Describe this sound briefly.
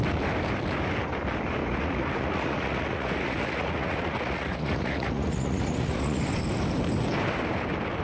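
Steady, loud wind rush buffeting the microphone together with road noise from a moving vehicle.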